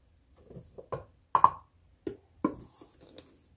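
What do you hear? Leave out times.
Irregular taps, knocks and scrapes of a measuring cup being dipped into flour in a clear plastic canister and levelled off with a butter knife, with a few short pauses.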